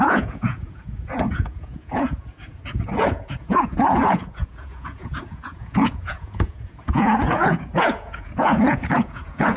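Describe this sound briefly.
Scottish terrier barking repeatedly in short bursts and clusters, with brief pauses between them.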